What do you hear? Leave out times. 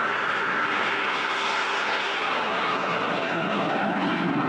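Aermacchi MB-339 PAN jets' Rolls-Royce Viper turbojets running loudly as they fly past.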